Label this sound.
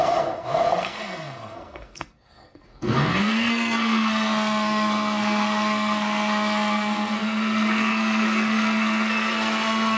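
blender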